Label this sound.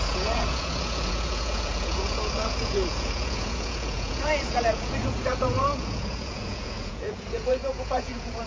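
vehicle engine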